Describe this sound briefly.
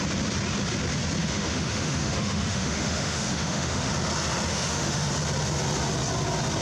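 Loaded coal train: the steady rumble of loaded hopper cars rolling past.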